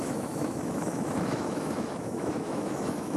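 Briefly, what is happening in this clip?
Wind buffeting the microphone over a steady low hum, with a few faint, short high chirps.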